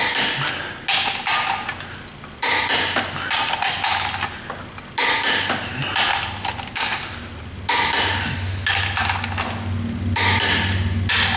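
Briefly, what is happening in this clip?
Torque wrench ratcheting and clicking on flywheel bolts being torqued to 94 foot-pounds.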